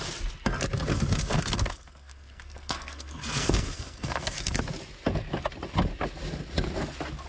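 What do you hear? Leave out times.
Gloved hands rummaging through a wheelie bin of recycling: cans and glass bottles clink and knock together amid rustling plastic bags and packaging, in frequent short clatters throughout.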